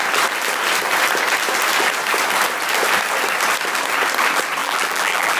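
Audience applauding: many hands clapping together in a dense, steady stream.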